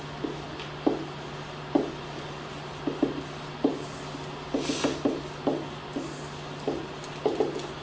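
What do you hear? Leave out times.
Dry-erase marker writing on a whiteboard: irregular short squeaks and taps, one per stroke of the letters, over a steady low hum.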